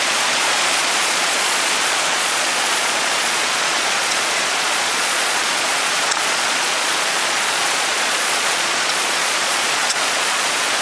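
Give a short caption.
Loud, steady rushing of the Hammersbach mountain stream and its cascades through the narrow Höllentalklamm gorge.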